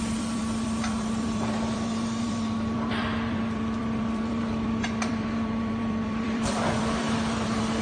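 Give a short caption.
Foam block compression and roll-packing machine running: a steady, even hum from its drive.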